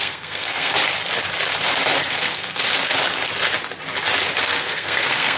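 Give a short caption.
Thin plastic courier bag and the clear plastic packet inside it crinkling and crackling as they are pulled open and handled, in many short irregular crackles.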